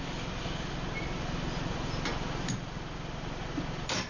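Steady low rumble of an idling engine, with two faint clicks a little after the middle as the trailer coupling is wound down onto the tow ball.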